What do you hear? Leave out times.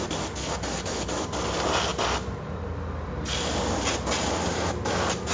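Airbrush spraying paint onto a crankbait blank in many short hissing bursts, in quick runs with a few brief pauses: light, gentle passes laying down a thin coat.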